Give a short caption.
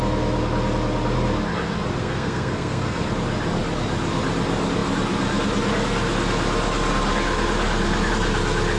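Twin-turbo Subaru Forester's flat-four engine running.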